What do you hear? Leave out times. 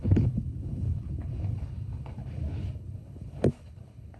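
Handling noise from a phone being moved about by hand.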